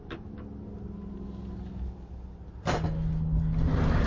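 A light knock from the chicken coop's plywood lid as it is closed. About three seconds in, the sound jumps to a delivery box truck's engine running steadily, a low hum under a broad rushing noise.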